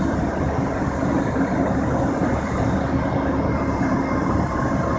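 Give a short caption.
Heavy diesel engines of tow trucks and a CAT excavator running steadily.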